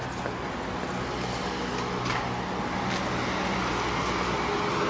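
Road traffic: a steady rush of tyres with a low engine hum, slowly growing louder.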